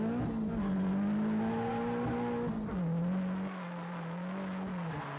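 Drift car engine revving hard, heard from inside the cabin: its pitch climbs, holds high, drops sharply about two and a half seconds in and then rises and falls as the throttle is worked, with tyre squeal building as the car slides.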